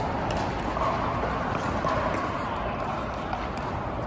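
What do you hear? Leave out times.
Pickleball paddles striking a hard plastic ball, many short sharp pops scattered through, some from the rally at hand and others from neighbouring courts, over a steady background of many people's voices.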